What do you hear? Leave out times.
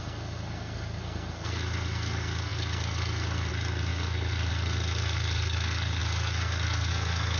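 Swaraj 963 FE tractor's three-cylinder diesel engine running steadily under load while its rear rotary tiller churns through the mud and water of a flooded paddy field.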